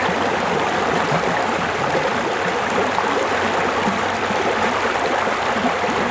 Sitting next to the river for a few minutes to listen to the stream and watch the bats.
Holmfirth, West Yorkshire, UK, 18 July 2015, 23:56